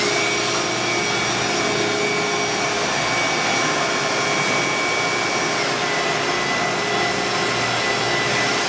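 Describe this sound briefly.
Tsugami BW12-III Swiss-type CNC screw machine running a cycle: a steady mechanical hum and whine over a hiss.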